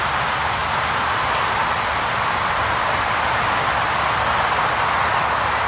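Steady woodland ambience: an even hiss with a low rumble beneath it, and a few faint, high bird chirps.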